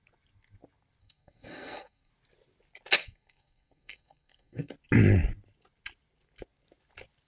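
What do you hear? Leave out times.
Close-up eating sounds of a man taking spoonfuls of borscht.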